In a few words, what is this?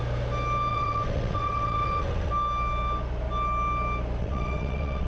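backup alarm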